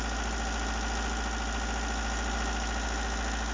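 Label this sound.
diesel engine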